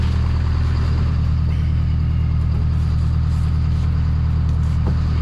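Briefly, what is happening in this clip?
LS-swapped Chevy truck V8 idling steadily on a cold start in sub-freezing weather.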